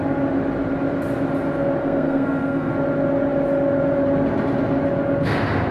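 Electric lift motor of a charcoal grill raising its grates, a steady hum that stops about five seconds in, followed by a short burst of noise.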